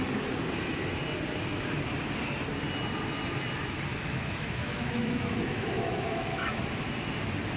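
QJH 460Y automatic wine-box making machine running: a steady, loud mechanical din from its sheet feeder, conveyors and robot arm.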